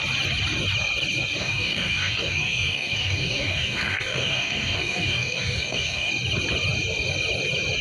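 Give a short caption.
Steady high-pitched trilling of crickets and other night insects in chorus.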